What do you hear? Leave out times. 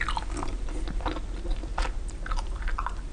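Hubba Bubba bubble gum being chewed: an irregular run of small smacks and clicks from the mouth.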